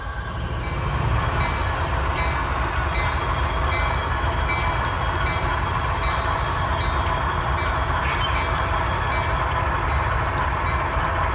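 HO-scale model Metrolink diesel locomotive running with its commuter train, a steady low diesel rumble with faint repeating high ticks.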